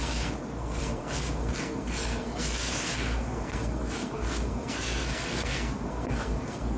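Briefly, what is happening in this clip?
Spatula stirring and scraping a flour mixture in a mixing bowl: repeated soft scraping strokes.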